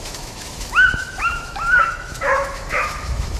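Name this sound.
dog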